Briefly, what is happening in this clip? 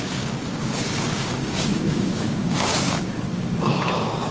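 Long grass rustling in a series of short, irregular swishes.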